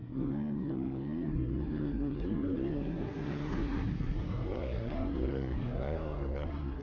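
Dirt bike engine being ridden hard, its pitch rising and falling again and again with the throttle.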